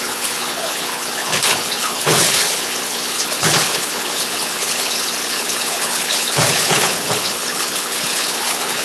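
A steady low electrical hum, with half a dozen short rustles and scrapes, the loudest about six seconds in: a red-tailed boa's coils shifting over pelleted bedding as it constricts a rabbit.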